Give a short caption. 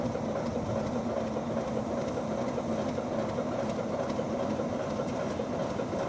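ČKD T669 diesel locomotive's six-cylinder engine running steadily as the locomotive stands coupled to its freight train.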